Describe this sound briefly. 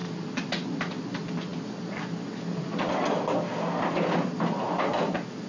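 Handling noise: scattered clicks.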